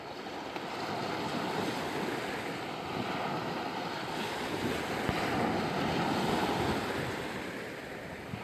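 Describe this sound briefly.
Small Black Sea waves breaking and washing up on the shore.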